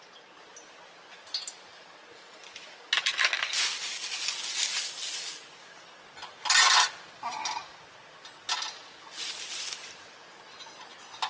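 Metal mess tin and food being handled: a few clicks and a rustling stretch, then one loud knock on the tin about six and a half seconds in, followed by lighter clinks and rustles.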